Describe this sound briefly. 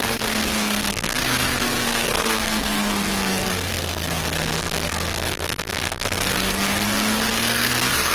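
Yamaha FZR1000's inline-four engine at racing speed. Its pitch climbs under acceleration and falls as the bike slows, several times over.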